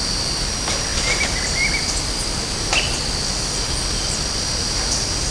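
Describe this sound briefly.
Insects trilling in a steady, high, unbroken drone, with a few short chirps scattered through it.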